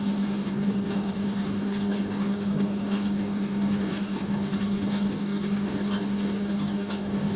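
A steady low hum over faint background noise: room tone.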